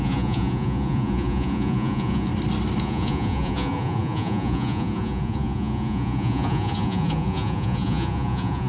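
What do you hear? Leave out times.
Hitachi Zaxis 110 excavator's diesel engine running steadily while its hydraulic shredder head grinds chipped oil palm trunk debris on the ground, with scattered cracks and knocks of wood and debris being chewed up.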